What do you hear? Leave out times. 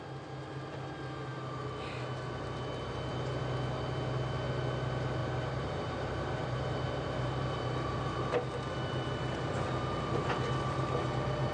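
Bus cabin noise.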